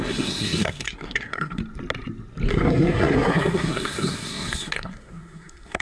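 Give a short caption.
Scuba diver breathing through a regulator underwater.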